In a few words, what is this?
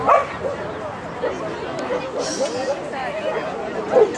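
dog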